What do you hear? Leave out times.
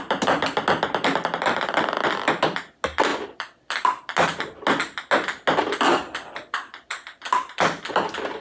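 Ping pong balls bouncing and being struck with a paddle: a rapid, irregular run of light clicks.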